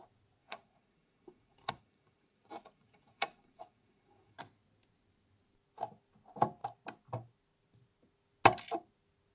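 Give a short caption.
Irregular small clicks and taps as a soldering iron and wire are worked against a switch's solder lugs on a sheet-metal amplifier chassis.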